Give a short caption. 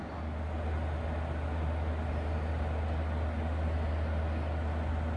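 Steady cockpit noise of a Boeing airliner in cruise: a constant rush of air over the flight deck with a strong low hum underneath.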